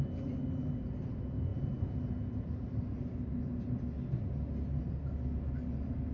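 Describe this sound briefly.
Tram running along its rails, heard from inside the car.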